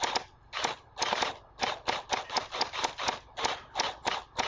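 Electric gel blaster (J10 JM ACR) firing a rapid string of single shots, about three a second, each a sharp snap from the blaster's motor-driven gearbox and piston.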